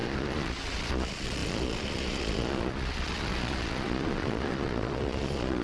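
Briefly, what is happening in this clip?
Loud, steady wind noise of skydiving freefall blasting across a helmet-mounted camera's microphone.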